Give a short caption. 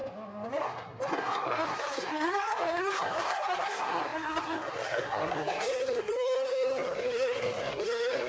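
2.4-litre Mercedes-Benz V8 of a 2008 McLaren MP4-23 Formula One car at very high revs, its note rising and falling again and again with quick gear changes as it is driven through bends.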